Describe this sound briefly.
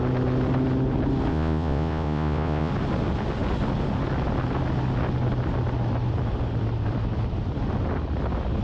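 Engine of a side-by-side off-road vehicle driving along a dirt trail, its note holding level with a few shifts in pitch.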